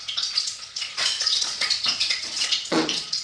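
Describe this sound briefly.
Boiled eggs, slit with a knife, frying in hot oil in the base of a pressure cooker.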